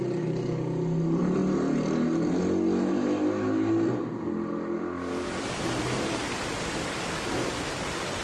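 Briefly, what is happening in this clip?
Chicks peeping.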